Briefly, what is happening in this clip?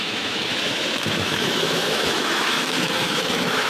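Hornby and Bachmann OO gauge model locomotives of Henry running around the layout's track: a steady hiss of the motors and wheels on the rails.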